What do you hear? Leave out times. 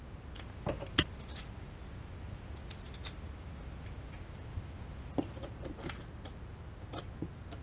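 Sparse small clicks and light metallic knocks of aluminium extrusion jig rails being handled and slid together.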